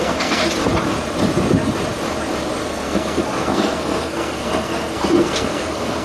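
Heavy truck running, a steady mechanical rumble broken by irregular clanks and knocks.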